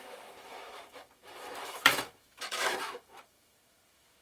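Cardboard box being slid off the clear plastic clamshell packaging of a CPU cooler: a steady sliding rub, then a rustle and a sharp knock about two seconds in, followed by another short rustle.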